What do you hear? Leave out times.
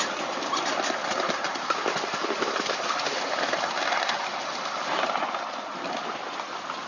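Miniature railway train running along the track: a steady rumble of small steel wheels on the rails, with sharp clicks now and then from rail joints.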